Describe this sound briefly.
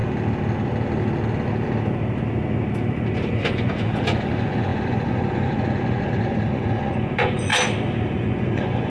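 A steady engine hum, like a vehicle idling.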